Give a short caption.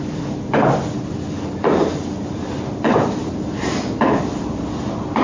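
Repeated squat-jump landings.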